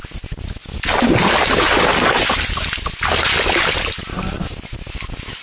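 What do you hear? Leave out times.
Snakehead hitting a surface lure and thrashing at the water's surface, heard as two bouts of splashing.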